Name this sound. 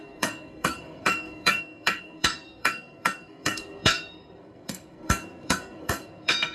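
hammer on anvil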